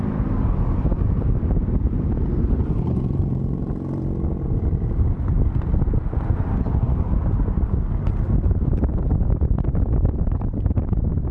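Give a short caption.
Wind rushing and buffeting over an action camera's microphone on a moving motorcycle, loud and steady.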